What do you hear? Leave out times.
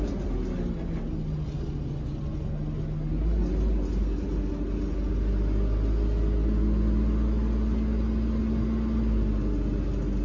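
Dennis Dart SLF single-deck bus heard from inside the saloon: its diesel engine note rises and falls in pitch as the bus pulls away, runs and slows.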